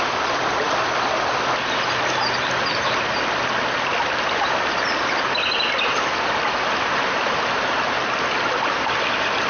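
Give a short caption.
Shallow river flowing over a gravel bed: a steady, even rush of running water, with a few short, faint high chirps over it.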